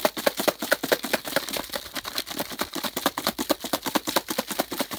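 Fried chicken wings rattling and knocking inside a plastic pitcher shaken by hand to coat them in salt and chili: a fast, unbroken run of clicks and knocks, about ten a second.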